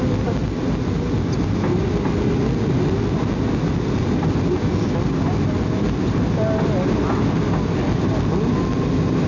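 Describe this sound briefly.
Steady cabin noise of a Boeing 737-800 on final approach, a low, even roar of its CFM56 turbofans and airflow heard from a window seat. Faint voices are heard beneath it in places.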